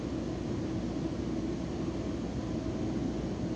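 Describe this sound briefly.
Steady running noise of a Metrolink commuter train in motion, heard from inside a passenger car: an even rumble with a steady hum over it.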